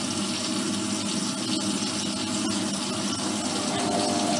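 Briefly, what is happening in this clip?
Hotpoint Aquarius WMA54 washing machine running with a steady sound of water moving through it, broken by a few light clicks.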